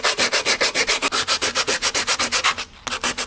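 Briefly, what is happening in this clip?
Sheet of sandpaper rubbed by hand over a wooden saw handle: rapid back-and-forth rasping strokes, stripping the old finish down to bare wood.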